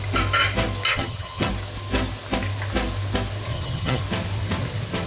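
Cornstarch-coated chicken pieces and whole garlic cloves frying in hot oil in a wok, sizzling with frequent crackles.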